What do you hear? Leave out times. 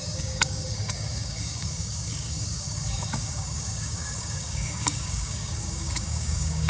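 Outdoor tree-canopy ambience: a steady high hiss over a low rumble.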